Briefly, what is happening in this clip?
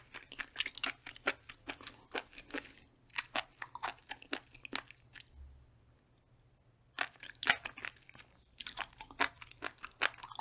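Close-miked chewing of black flying fish roe: a dense run of tiny sharp pops and clicks as the eggs burst between the teeth.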